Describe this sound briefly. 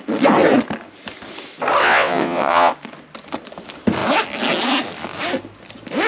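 Zipper of a black soft-sided suitcase being pulled open around the case in about four long strokes.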